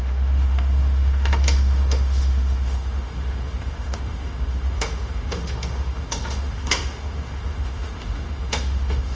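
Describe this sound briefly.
Metal spoon clinking and scraping against a stainless steel pot as boiled beef chunks are lifted out and dropped into a wok of simmering sauce: a handful of sharp, scattered clinks over a faint sizzle and a low steady hum.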